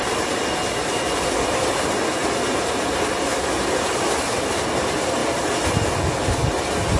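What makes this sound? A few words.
machine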